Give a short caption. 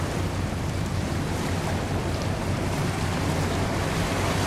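Wind on the microphone and the wash of the sea, over a steady low drone.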